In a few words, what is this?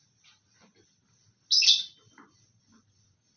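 cockatiel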